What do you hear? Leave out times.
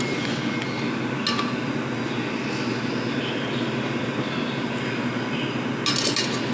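Metal tools and bolted parts clinking and tapping during hand assembly of a minibike's handlebars and fork clamp.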